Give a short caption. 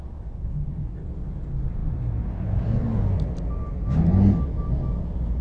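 Low rumble of wind and road noise on a bicycle-mounted action camera during a ride.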